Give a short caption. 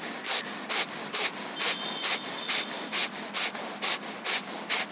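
Kapalbhati breathing.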